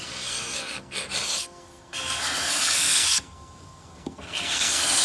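Carbide hand scraper dragged across a wooden buffet top, rasping as it peels off the old finish. Several strokes, the two longest in the second half, each growing louder and then stopping suddenly.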